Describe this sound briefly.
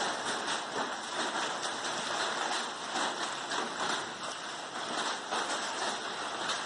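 Heavy hail and rain pelting hard ground and roofs: a dense, steady clatter of countless small impacts in a loud hiss.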